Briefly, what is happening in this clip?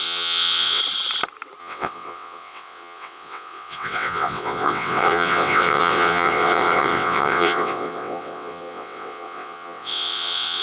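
Scuba diver breathing through a regulator underwater.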